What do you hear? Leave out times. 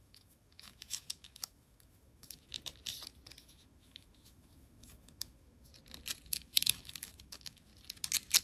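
Scattered light clicks and short crinkles as small plastic doll pieces and their wrapping are handled.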